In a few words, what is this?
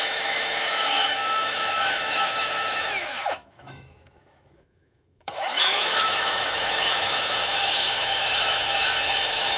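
power saw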